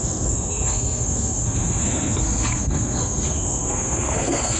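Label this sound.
fish splashing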